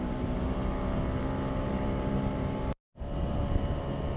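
Engine running steadily at an even speed, heard from on board the vehicle carrying the recorder, with a brief total dropout in the sound about three seconds in.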